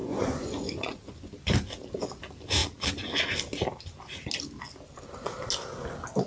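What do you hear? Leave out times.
A person chewing food close to the microphone, with scattered small clicks and taps of a fork working in a cup of Cajun rice.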